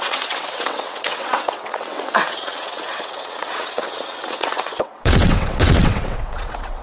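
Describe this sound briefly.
Footsteps and brush crackling with scattered twig snaps as people hurry through dry undergrowth.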